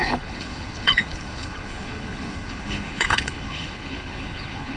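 Three short metallic clinks of a small steel bowl being handled while ground poppy-seed paste is scraped off a flat grinding stone into it: one at the start, one about a second in, one about three seconds in.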